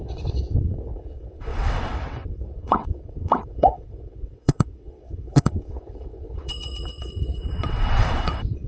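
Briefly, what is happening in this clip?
Sharp knocks.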